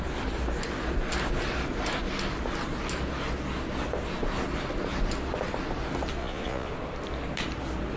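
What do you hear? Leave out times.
Cloth wiping a whiteboard: a steady rubbing and scuffing made of many small strokes.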